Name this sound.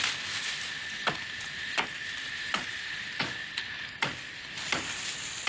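hatchet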